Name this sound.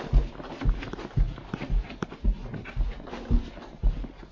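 footsteps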